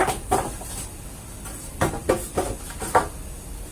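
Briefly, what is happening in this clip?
Wooden planks knocking against each other and the wall as they are stood on end: about seven sharp knocks in two bunches.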